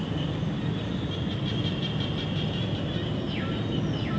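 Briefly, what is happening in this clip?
Outdoor background noise.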